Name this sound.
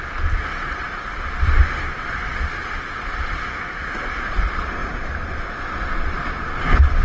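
rapids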